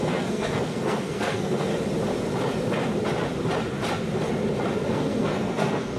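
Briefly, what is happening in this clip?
BR Standard 'Britannia' class steam locomotive hauling a passenger train at close range: a pulsing exhaust beat.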